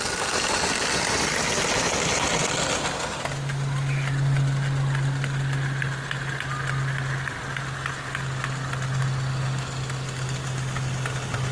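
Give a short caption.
Model Class 47 diesel locomotive running on garden railway track: a steady low hum with a few sharp clicks of wheels on rail joints.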